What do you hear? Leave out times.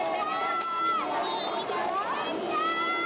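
A group of children's and adults' voices singing and shouting together, the traditional piñata chant cheering on the child at the piñata.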